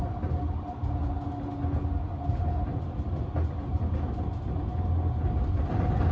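Electric tram running along street track, heard from inside at the front: a steady low rumble of wheels on rails with a thin whine that rises slowly in pitch, and scattered clicks. It grows a little louder near the end.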